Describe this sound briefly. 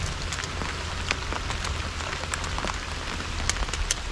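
Steady rain falling on the lake surface, an even hiss with many close drops ticking individually.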